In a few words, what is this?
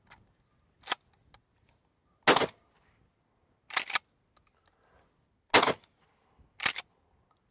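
shotgun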